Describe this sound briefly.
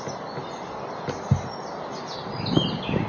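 Small birds chirping and twittering over a steady outdoor hiss.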